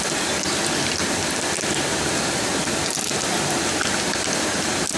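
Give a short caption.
Pearls clicking lightly against one another as they are picked out of a freshwater mussel's wet flesh and gathered in a palm, with soft squelches, over a steady rush of running water.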